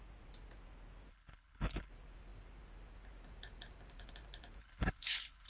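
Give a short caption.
Screen-frame pieces from a build-a-screen kit being handled and stacked: scattered light clicks.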